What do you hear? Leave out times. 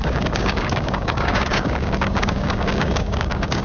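Wind buffeting the microphone on a moving motorcycle, over the steady hum of the engine running at a constant cruising speed.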